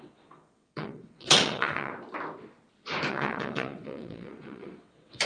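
Table football play: sharp knocks and clacks of the ball and the rod-mounted figures hitting each other, coming in quick clusters, the loudest about a second in.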